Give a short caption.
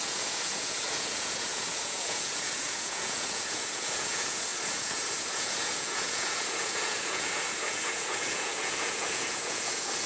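Miniature steam locomotive passing with its passenger car.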